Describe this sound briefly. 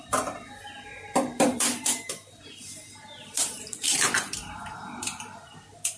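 A hen's egg being cracked open over a bowl.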